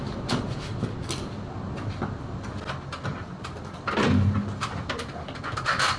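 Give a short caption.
Scattered clicks and knocks of hand and tool work on an air-conditioner outdoor unit and its wall bracket.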